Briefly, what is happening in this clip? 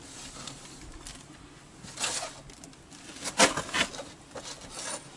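A few short rustling, scraping handling noises.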